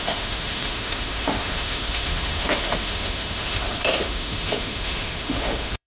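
Onion, tomato, cashews and dried red chillies sizzling in butter in a frying pan while they are stirred, with a few light knocks of the utensil against the pan. The sound cuts off abruptly near the end.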